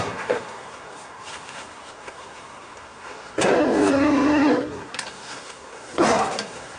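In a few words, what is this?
spot welder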